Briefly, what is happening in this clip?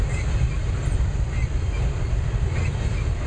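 Loaded double-stack intermodal well cars rolling past: a steady low rumble of steel wheels on the rails.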